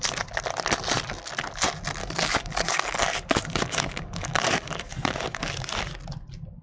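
Trading card pack wrapper crinkling and tearing as it is opened: a dense crackle of plastic for about seven seconds that dies away near the end, followed by a few brief rustles.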